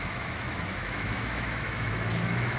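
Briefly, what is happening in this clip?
Car engine running with road noise, heard from inside the cabin while driving along a mud-covered, flooded street.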